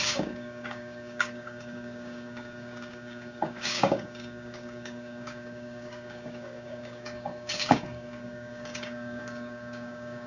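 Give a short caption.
Stiff, dry wicker strands clicking and rustling as they are woven by hand into a coiled round basket.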